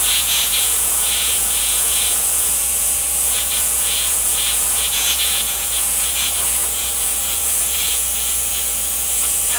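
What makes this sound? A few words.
airbrush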